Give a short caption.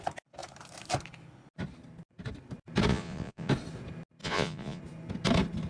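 Pickles and brine poured from a jar into a plastic container.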